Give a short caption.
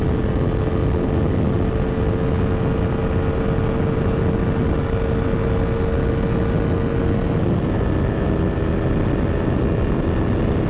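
Yamaha R3's 321 cc parallel-twin engine running hard at speed during a top-speed run, under heavy wind rush on the camera microphone.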